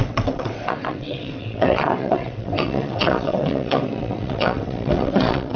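Foosball table in play: a string of sharp, irregular clacks and knocks as the ball is struck by the rod men and the rods are worked, the loudest knock coming late on.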